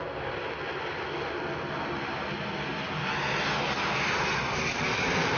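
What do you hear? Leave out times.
Four afterburning turbofan jet engines of a B-1B Lancer bomber at full afterburner on the takeoff roll and lift-off.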